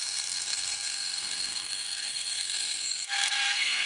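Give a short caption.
Hand pump forcing air into an exercise ball in hissing strokes.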